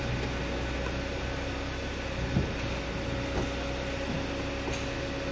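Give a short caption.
2014 Hyundai Santa Fe's 2.4-litre four-cylinder engine idling with a steady hum.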